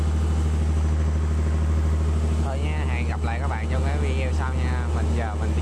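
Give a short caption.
Fishing boat's engine running steadily under way, a deep, even drone that doesn't change speed.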